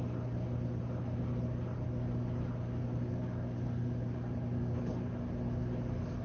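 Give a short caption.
Brastemp BWK14 14 kg top-load washing machine in its spin cycle, the drum of wet towels turning fast: a steady, even motor hum with a low droning tone.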